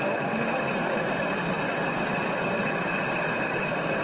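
Steady idling engine sound of an RC model fire truck, with a constant high hum over it and a faint wavering high whine that stops about three and a half seconds in.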